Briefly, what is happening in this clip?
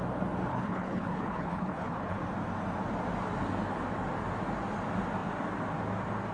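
Wood pigeons' wing slaps in a territorial fight.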